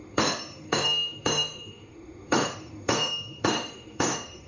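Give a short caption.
Hand hammer striking a red-hot stainless steel bike kickstand on a railroad-rail anvil to draw it out.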